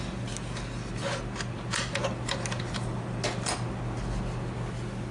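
Plastic clicks and knocks from a Ricoh copier's tilting operation panel being handled and swung and its side buttons pressed, a scatter of sharp clicks with the loudest about two seconds in and one more near the end. A steady low hum runs underneath.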